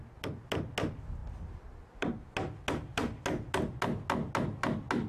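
Claw hammer driving galvanized nails into the mitered wooden trim corner of a shed's gable: three blows, then after a short pause a steady run of about a dozen blows, roughly three a second, each with a short metallic ring.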